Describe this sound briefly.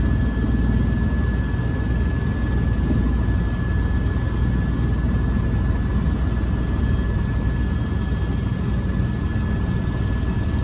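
Helicopter cabin noise heard from inside: the steady drone of the engine and rotor with a thin, steady high whine over it.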